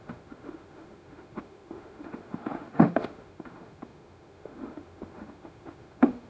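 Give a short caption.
Scissors cutting clear packing tape along the seam of a cardboard shipping box, with tape crinkling and the box being handled: irregular snips, clicks and rustles.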